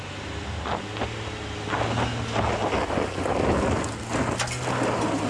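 2020 Honda Ridgeline's 3.5-litre V6 pulling hard up a steep hill, its steady hum getting louder about one and a half seconds in. Tyres grind over loose stony dirt, and wind buffets the microphone.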